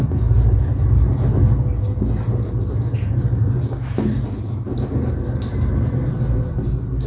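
Writing: faint, irregular scratching strokes of a pen or marker as words are written out, over a steady low hum.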